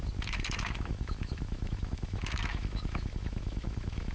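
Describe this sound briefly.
Small stone garden fountain bubbling water up over its rock basin, heard close up as a steady low gurgling rumble. Lesser goldfinches splash in the shallow water, making short scattered splashes and flutters throughout.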